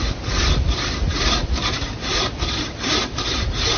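Wooden-frame 21-inch Basecamp bucksaw cutting into a small log with quick, even back-and-forth strokes. Each stroke is a rasping of blade teeth through the wood, with a short break at each change of direction, about two to three strokes a second.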